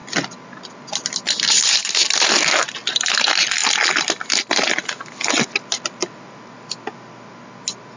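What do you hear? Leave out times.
Trading cards and clear plastic card holders being handled on a desk.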